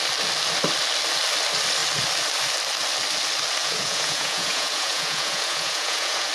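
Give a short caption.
Sliced green vegetable stalks sizzling as they fry in a wok on a gas stove, stirred with a metal spatula.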